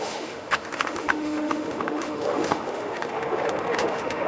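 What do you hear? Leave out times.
Light clicks and scraping of a hand tool and small metal parts on a lawnmower carburetor's throttle linkage.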